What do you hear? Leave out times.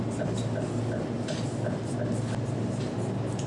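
Fingers rubbing and smoothing a white powder or cream over the skin of a cheek: soft, scratchy rubbing strokes, over a low steady hum.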